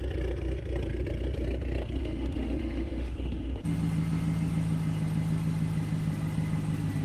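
A Dodge SRT-4's turbocharged four-cylinder idling with a low steady rumble. About three and a half seconds in it switches suddenly to a Ram 1500's Hemi V8 idling steadily at the tailpipe, still on its stock exhaust manifolds.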